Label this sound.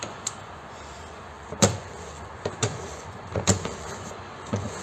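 drill press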